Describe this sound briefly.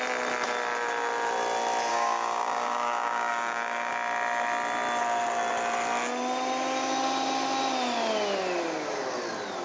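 Parkside PADM 1250 A1 jointer-planer running with a high motor whine, taking a light jointing cut.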